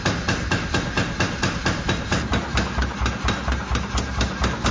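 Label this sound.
power hammer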